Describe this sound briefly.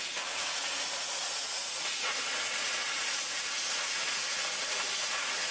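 Early-model Plas-Mate CNC plasma cutter's torch cutting metal plate: the plasma arc and its air jet give a loud, steady hiss.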